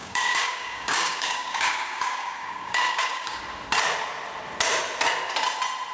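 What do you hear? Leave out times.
A self-balancing scooter (hoverboard) frame stamped on over and over with a shoe while wedged against a step edge, in a strength test of the frame.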